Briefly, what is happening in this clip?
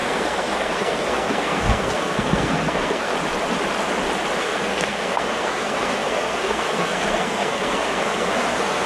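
Shallow mountain stream running over stones, a steady rush of water.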